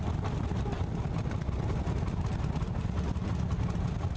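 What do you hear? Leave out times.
Landini Bufalo tractor's single-cylinder two-stroke hot-bulb engine running steadily, its firing strokes coming as even, separate beats.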